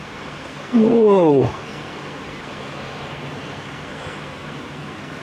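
A man's voice gives one short drawn-out exclamation about a second in, rising and then falling in pitch, over a faint steady outdoor background.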